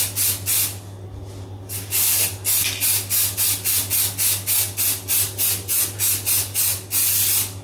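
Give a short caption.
Aerosol spray paint can spraying onto a glass panel in many short, rapidly repeated hissing bursts.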